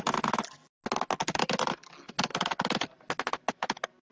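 Silver bullet vibrator buzzing as a rapid clatter of clicks, in four short bursts that stop about three and a half seconds in.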